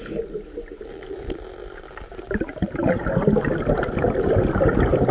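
Underwater recording of scuba exhaust bubbles gurgling past the camera housing: quieter for a couple of seconds, then a fresh exhalation of bubbling about two and a half seconds in.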